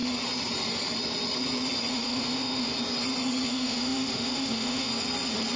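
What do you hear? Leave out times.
4-inch angle grinder with a cup wheel grinding old adhesive off a concrete subfloor, running steadily with its pitch wavering slightly as it is pushed across the surface. A Hilti vacuum runs along with it, drawing off the dust through a hose on the grinder.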